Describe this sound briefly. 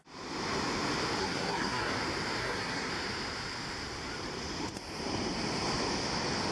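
Waves breaking on the beach, with wind noise on the microphone.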